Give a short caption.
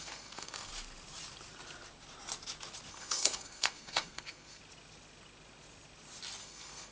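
Paper and cardstock handled by hand: intermittent soft rustling and sliding as the layers are lifted and pressed together.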